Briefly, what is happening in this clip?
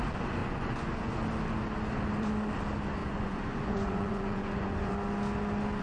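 Yamaha R6's 599 cc inline-four engine through an Akrapovic full exhaust, heard while riding.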